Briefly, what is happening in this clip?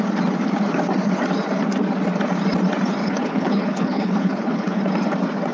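Steady low background hum of the room, with a few sharp clicks scattered through it, mouse clicks as code is selected, copied and pasted.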